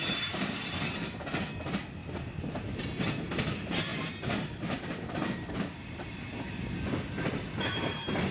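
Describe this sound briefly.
Freight cars of a CSX mixed freight train rolling past, their wheels clicking over the rail joints, with high-pitched steel wheel squeal coming and going as the train takes the curve.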